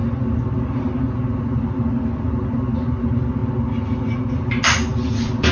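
A steady low mechanical hum fills the room, and two sharp knocks come near the end, about four and a half and five and a half seconds in.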